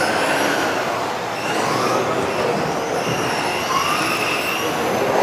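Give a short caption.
Several electric RC touring cars racing together, their motors whining and gliding up and down in pitch as they accelerate and slow through the corners.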